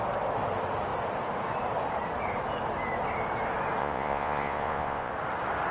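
A horse trotting on an arena surface, its hoofbeats soft and muffled under a steady background hiss. A few faint bird notes come through around the middle.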